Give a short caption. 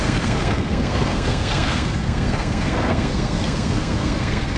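Heavy wind buffeting on the camera's microphone from skiing downhill at speed, up to about 60 km/h, a continuous low rumble. Over it.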